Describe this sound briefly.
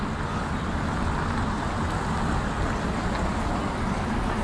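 City street ambience.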